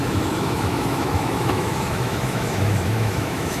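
Steady low rumble of a 2019 Bentley's engine idling, heard from inside the cabin.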